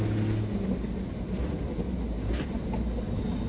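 A 1969 Chevrolet C50 dump truck's engine and road noise, heard from inside the cab while driving. The steady low drone drops in pitch about half a second in.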